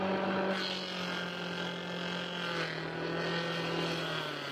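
Wooden mini forage chopper, driven by a Shimizu water-pump motor through a V-belt, running and chopping leafy fodder with a steady mechanical hum. Near the end its pitch sags as the machine slows.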